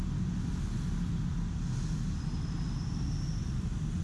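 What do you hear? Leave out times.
Heavy wind rumble on a bicycle-mounted action camera's microphone while riding through city traffic.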